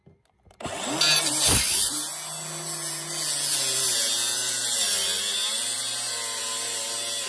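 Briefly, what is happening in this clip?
Cordless compact circular saw cutting in about five runs, its motor pitch dropping as the blade bites and as it winds down between runs.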